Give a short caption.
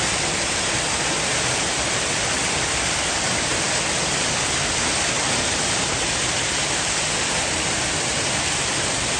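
Steady rush of running water in a polar bear pool, an even hiss that does not change.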